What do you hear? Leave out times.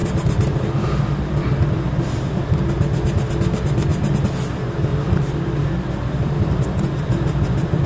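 Graphite pencil scratching on sketchbook paper in quick hatching strokes, coming in short runs with pauses between, over a steady low hum.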